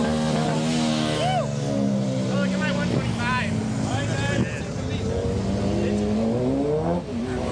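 Motorcycle engines running and revving as the bikes ride past, one engine climbing in pitch near the end and then letting off; people's voices shouting over them.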